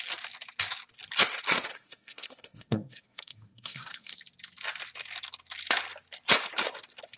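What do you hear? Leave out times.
Trading-card pack wrappers being torn open and crinkled by hand: an irregular run of short rustling tears.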